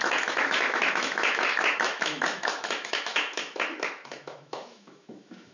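Applause from a small group of people clapping, thinning out and dying away about four and a half seconds in.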